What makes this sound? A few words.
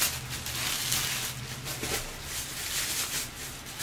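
plastic packaging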